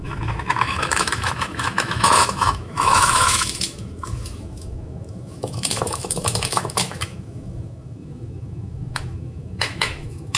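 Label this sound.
slime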